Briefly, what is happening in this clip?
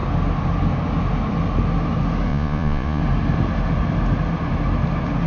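Ship engines running.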